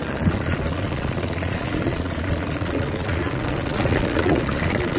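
Steady low rumble of wind and road noise on a rider's microphone during the ride, with a faint steady high hiss above it.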